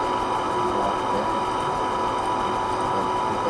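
Steady hiss with a thin constant tone and no distinct sounds: background noise of a computer recording microphone.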